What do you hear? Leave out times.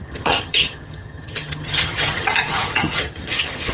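A metal spoon clinking and scraping against a skillet as it stirs thick buckwheat and meat stew, with a scatter of sharp clinks over a faint steady low hum.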